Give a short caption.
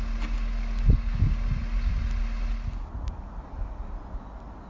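Truck-mounted aerial lift at work: its motor running with a steady hum, under irregular low rumbles.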